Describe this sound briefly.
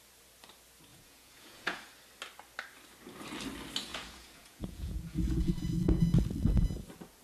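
Scattered light clicks and taps.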